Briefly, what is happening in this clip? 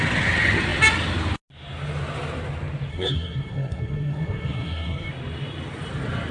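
Busy city street traffic.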